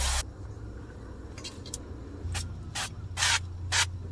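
Cooking oil sprayer hissing in short spurts onto an air fryer basket and spring rolls: one longer spray at the start, then about four quick sprays in the second half.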